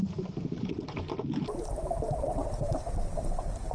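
Underwater sound picked up by a camera in the sea: a dense patter of small clicks and crackles. After a cut about two seconds in, a low watery rumble with some bubbling follows.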